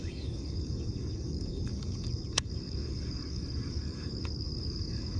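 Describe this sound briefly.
Insects trilling in a steady high-pitched drone, with runs of short falling chirps and a low rumble beneath.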